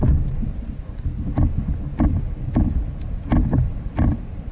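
A series of sharp knocks on a plastic fishing kayak at sea, about eight of them coming irregularly, over a steady low rumble of wind on the microphone.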